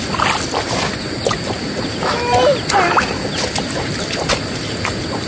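A few short animal calls, the loudest a pair about two and a half seconds in, among scattered light clicks and knocks, over a faint steady high tone.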